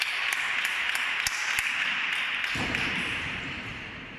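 Table tennis ball bounced repeatedly, light taps about three a second for the first half, over a steady hiss of hall noise. A low rumble comes in about halfway through.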